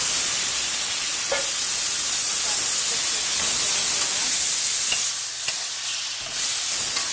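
Raw squid pieces, just added to hot oil and onions in a wok, sizzling loudly in a dense, steady hiss. A few light knocks and scrapes come from a wooden spatula stirring them.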